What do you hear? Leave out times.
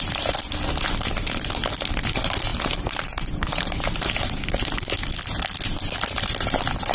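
Plastic biscuit wrapper crinkling as hands squeeze and turn the packet.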